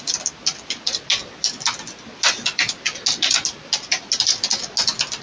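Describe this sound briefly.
Typing on a computer keyboard.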